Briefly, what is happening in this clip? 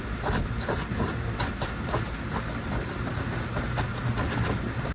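Pencil scratching on a paper sketch pad in short, irregular strokes as rough drawings are sketched.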